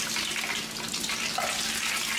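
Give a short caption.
Coated hake fillets frying in a large aluminium pan of oil at medium heat: a steady, fine crackling sizzle.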